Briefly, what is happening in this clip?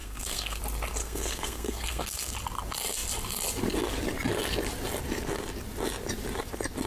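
Close-miked eating sounds: a person chewing and crunching food, with many irregular small clicks and crackles.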